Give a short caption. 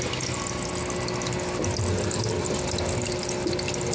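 Aquarium water bubbling and trickling, with many small fine crackles, over a faint steady hum from the tank equipment.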